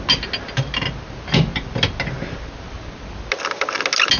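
Metal clicks and taps of a spanner being fitted and worked on a bolt at the gearbox mounting, with a quick run of clicks about three and a half seconds in.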